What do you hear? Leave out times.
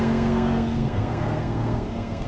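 Aston Martin Vantage GT4's V8 race engine heard from inside the cabin.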